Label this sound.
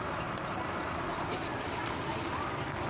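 deep-frying oil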